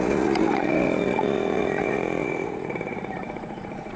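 Small motorcycle engine running steadily, loudest about a second in and then fading, with a few light clicks and clatters over it.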